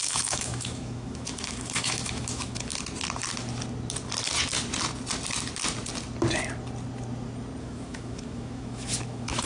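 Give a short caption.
A foil trading-card booster pack being torn open and crinkled in the hands.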